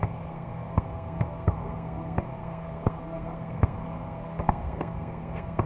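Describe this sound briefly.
Basketball being dribbled on a court: about a dozen sharp bounces at an uneven pace, over a steady background hum.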